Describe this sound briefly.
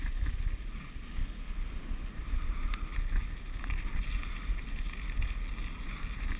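Wind noise buffeting a GoPro action camera's microphone as a mountain bike rolls steadily over snow and slush, its tyres hissing on the wet track.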